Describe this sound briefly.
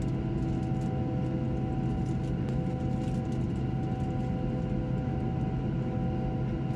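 Steady hum inside the cabin of a parked Boeing 737: a constant drone of several fixed tones over a rushing noise, with faint scattered ticks on top.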